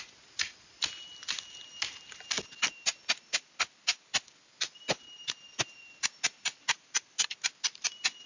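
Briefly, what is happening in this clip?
Machete blade chopping again and again at the fibre-covered rhizome of a cu li fern (Cibotium barometz), trimming off its hairy coat. Sharp chops.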